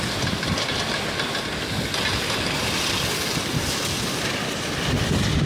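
Wind noise on the microphone with a steady hiss, gusting into low rumbles near the end.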